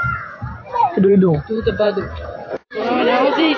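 People and children talking and calling out, with a brief drop to silence about two and a half seconds in.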